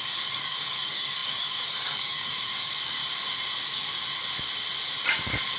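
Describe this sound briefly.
Vertical band saw cutting a wooden plank: a steady high hiss from the blade running through the wood, with a few sharp clicks.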